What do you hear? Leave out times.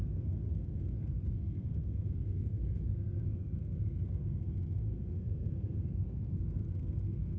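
Jet airliner cabin noise during the landing approach, with flaps extended: a loud, steady low rumble of the engines and the airflow past the fuselage, heard from a window seat over the wing.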